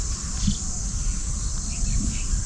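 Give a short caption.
Steady high-pitched chirring of crickets, with a few faint short chirps over it.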